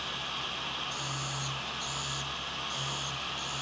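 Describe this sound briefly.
Cincinnati tool and cutter grinder running, its wheel grinding a carbide blank as the table is cranked back and forth. A steady hiss and hum.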